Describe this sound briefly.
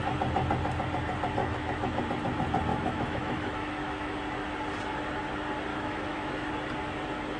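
Metal lathe running with its chuck spinning, a steady motor and gear hum, while a hand-cranked ball-turning attachment cuts a ball shape on the workpiece.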